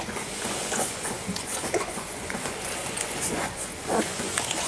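A litter of young puppies squirming against their mother on a blanket, giving faint squeaks amid soft rustling and small clicking sounds.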